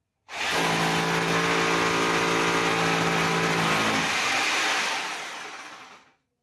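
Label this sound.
electric drill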